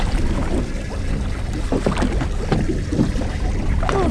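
Wind rumbling on the microphone aboard a drifting boat, with a few short, low grunts of effort from an angler straining against a hard-pulling grouper on a bent rod.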